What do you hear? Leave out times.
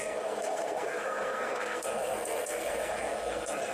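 O gauge model train, a Santa Fe warbonnet diesel with streamlined passenger cars, running past close by on three-rail track.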